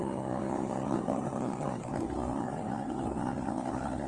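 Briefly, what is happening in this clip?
Small vibration motor spinning a little propeller, powered from a charged capacitor, running with a steady buzz as the wire-legged toy vibrates on cardboard.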